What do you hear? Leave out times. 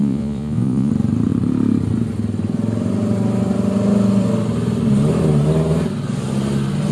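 Suzuki Jimny 4x4's engine working under load as it crawls through mud, its pitch rising and falling with the throttle.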